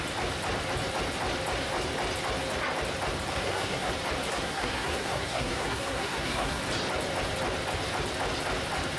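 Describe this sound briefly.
Band sawmill machinery running with a steady, rhythmic clatter.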